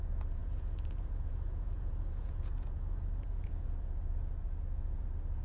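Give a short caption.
Steady low rumble of a semi-truck's idling engine heard from inside the cab.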